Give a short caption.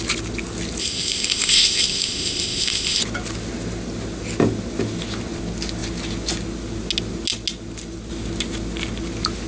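Blue glitter slime being stretched and pulled apart by hand, making a series of sticky, crackly snaps and clicks.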